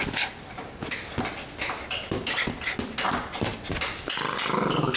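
American Eskimo puppy tussling with a rope tug toy on a leather couch: irregular scrapes, taps and rustles of rope, paws and leather, with a short low growl about four and a half seconds in, the loudest part.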